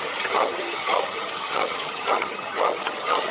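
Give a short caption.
15-inch gauge steam locomotive pulling away.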